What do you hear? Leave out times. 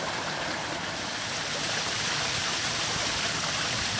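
Small garden waterfall splashing steadily into a pond.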